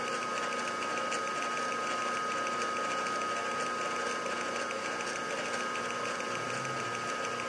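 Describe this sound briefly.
Milling machine running steadily with a wobbler edge finder in the spindle: an even motor and drive hum with a constant high-pitched whine over it.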